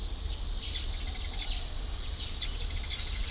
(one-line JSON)
{"title": "三條崙海水浴場親水公園, Sihu Township - Various bird tweets", "date": "2018-05-08 10:42:00", "description": "Beside the woods, traffic Sound, Bird sound, Various bird tweets", "latitude": "23.66", "longitude": "120.15", "altitude": "5", "timezone": "Asia/Taipei"}